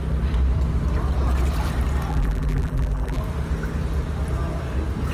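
River water splashing and sloshing around a steel bridge pile as arms work in it at the waterline, over a steady low rumble.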